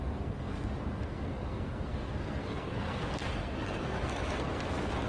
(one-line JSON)
{"title": "Akademie der Wissenschaften, Mitte, Berlin, Deutschland - Rooftop of Akademie der Wissenschaften, Berlin - tarp flapping in the wind", "date": "2012-04-27 15:35:00", "description": "Rooftop of Akademie der Wissenschaften, Berlin - tarp flapping in the wind. [I used the Hi-MD-recorder Sony MZ-NH900 with external microphone Beyerdynamic MCE 82]", "latitude": "52.51", "longitude": "13.39", "altitude": "43", "timezone": "Europe/Berlin"}